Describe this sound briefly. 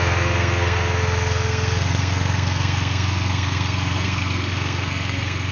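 Petrol-engine inflator fan running steadily, blowing cold air into a hot-air balloon envelope lying on the ground during cold inflation.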